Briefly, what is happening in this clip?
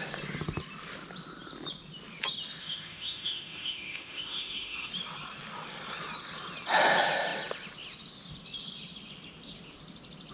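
Birds singing in the background, many short chirps and whistles.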